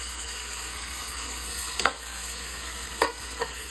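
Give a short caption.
Chopped beef and diced sausage frying with a steady sizzle in a nonstick pan.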